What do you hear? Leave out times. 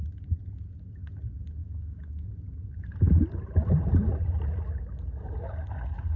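Muffled underwater sound through a camera's waterproof housing: a steady low rumble.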